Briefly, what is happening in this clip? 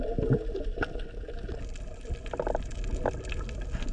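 Underwater reef ambience: a dense crackle of small clicks over a wash of water noise.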